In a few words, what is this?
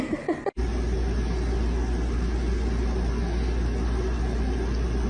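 cat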